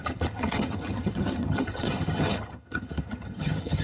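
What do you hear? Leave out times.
Cardboard carton being handled and opened on a table: rustling and scraping as the top is worked open and the flaps are pulled back.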